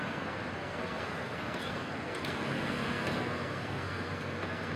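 Road traffic on the adjacent street: vehicles driving past close by, their engines and tyres making a steady noise.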